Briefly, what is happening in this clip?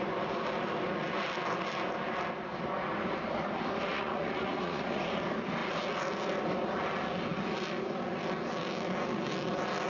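Sukhoi Su-30MKM fighter jet's twin AL-31FP turbofan engines running loud and steady through a display manoeuvre. It is a dense rushing noise with several tones that drift slowly up and down in pitch, and a rough flicker higher up.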